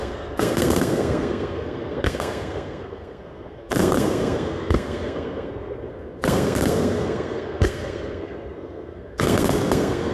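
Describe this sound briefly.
Fireworks display.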